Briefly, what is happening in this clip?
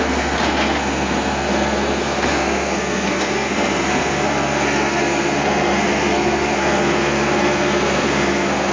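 Diesel engine of a Tata Hitachi crawler excavator running steadily under hydraulic load as the machine works its boom and tracks to come down off a lorry bed.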